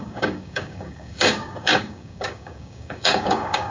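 Irregular sharp clicks and taps of small screws and a hand tool against a plastic TV back cover as screws are fitted by hand. The loudest clicks come a little over a second in and again near two seconds, with a small cluster near the three-second mark.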